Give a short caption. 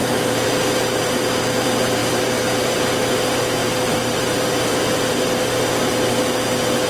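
A 40 hp Monarch Series 90 lathe running steadily while taking a turning pass along a long, somewhat bowed length of pipe used as a test bar. It makes an even whir with a constant mid-pitched whine.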